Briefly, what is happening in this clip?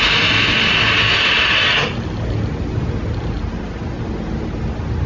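Drag on a vape through a freshly dripped dripper atomizer: two brief sounds.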